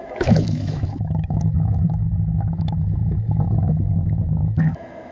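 A splash as the camera goes under river water, then about four seconds of muffled underwater sound: a steady low rumble with no highs. It cuts back to open-air sound near the end as the camera surfaces.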